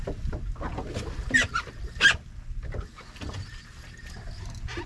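Wind and water noise aboard a small fishing boat, with scattered knocks and clicks; two sharper clacks stand out about one and a half and two seconds in.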